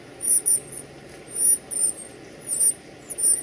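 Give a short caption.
Northern cardinal nestlings begging.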